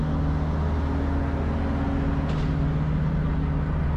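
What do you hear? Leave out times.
Volvo VNL semi truck's diesel engine idling steadily.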